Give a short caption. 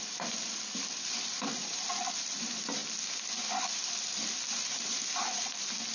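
Sliced shallots, garlic, chili and onion sizzling in hot oil in a nonstick wok, with a steady hiss. A metal spatula scrapes and knocks against the pan at irregular moments as they are stir-fried.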